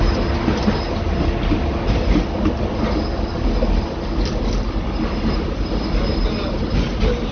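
Waggon-Union ST10 tram running along the track, heard from inside the car: a steady low rumble of wheels on rail with scattered clicks and rattles.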